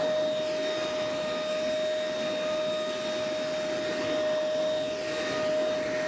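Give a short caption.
Housen handheld bedding vacuum cleaner switched on.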